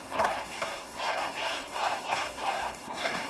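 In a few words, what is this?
stirring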